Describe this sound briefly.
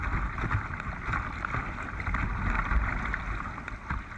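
River water rushing through shallow rapids and splashing against a kayak's bow, a steady surging hiss, with wind rumbling on the microphone.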